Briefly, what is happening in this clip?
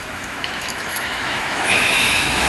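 A road vehicle passing by.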